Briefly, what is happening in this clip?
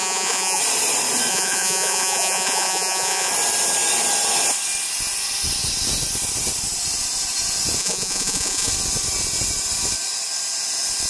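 Corded circular saw running under load as it cuts through a plywood subfloor, a steady high-pitched whine with the blade's cutting noise rising and dipping as it is pushed along the line.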